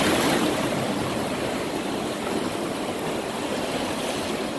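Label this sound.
ocean waves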